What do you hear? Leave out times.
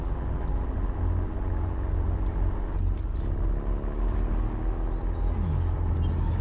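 Heavy mining haul-truck diesel engine running with a deep, steady rumble.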